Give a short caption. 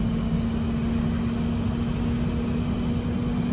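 2012 International diesel bucket truck driving at a steady speed, heard from inside the cab: the engine holds a steady drone at one pitch over low road and tyre rumble.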